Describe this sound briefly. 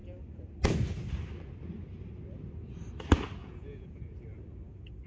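Fireworks display.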